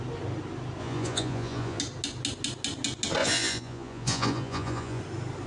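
Metal utensil clinking against a steel cooking pot: a quick run of about seven taps, then a louder scrape and a couple more clinks, over a steady low hum.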